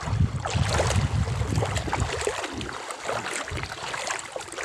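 Water sloshing and splashing in a shallow lake, with uneven low wind rumble on the microphone.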